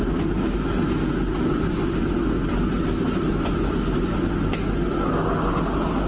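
A high-flame gas wok burner running with a steady low rush under a large steel wok, while a ladle stirs a thickened sauce in it. There are a couple of faint clinks of the ladle, about one and a half seconds in and again near five seconds.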